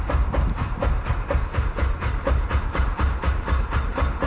Sound effects > Other mechanisms, engines, machines
Động Cơ 7
Engine for big wood saw. Record use iPhone 7 Plus 2025.05.28 15:30
engine, gasoline, motor, piston